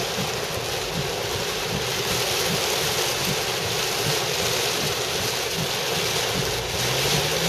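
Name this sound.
rain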